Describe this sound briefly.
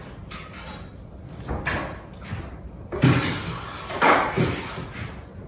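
A few thumps and scuffs from a barefoot person moving on a tile floor while swinging a tennis racket.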